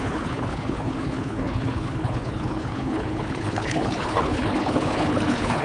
椰油村, Koto island - Sound tide
Small port, Sound tide
Zoom H2n MS +XY